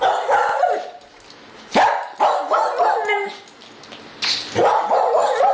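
A dog barking and yipping in short, separate bursts with pauses between them.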